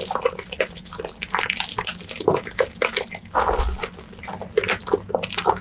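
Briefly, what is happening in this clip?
Wet bar of Nefis lavender soap being lathered close up: a run of irregular short squishing, crackling strokes.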